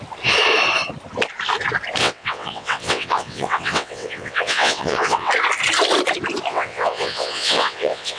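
Clothes being washed by hand in a shallow stream: repeated splashes and slaps of wet cloth in the water, with the running water beneath.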